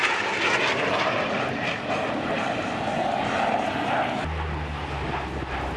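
Steady jet noise from a BAE Hawk 127 trainer's single turbofan as it flies away. About four seconds in, it cuts abruptly to the low, steady hum of a C-130 Hercules's four turboprop engines and propellers passing overhead.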